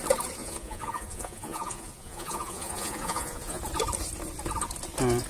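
A bird calling in short clusters of chirps that recur every half second to a second, over soft wet squelching and splashing of crushed watermelon pulp being squeezed by hand and scooped with a steel glass. A brief low hum-like sound comes near the end.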